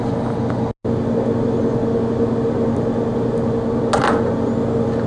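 Steady electrical hum and room noise, cut by a brief dropout about a second in, with a single sharp click about four seconds in as small laptop parts are handled with a tool.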